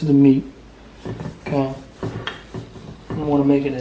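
A plastic spice shaker being shaken over raw steaks, giving a few short clicks and rattles, while a man's voice comes and goes in short stretches.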